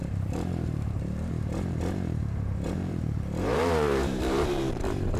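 Kawasaki KLX150 supermoto's single-cylinder four-stroke engine running while ridden, then revved hard about three and a half seconds in, its pitch climbing and swinging up and down as the throttle is worked to lift the front wheel into a wheelie.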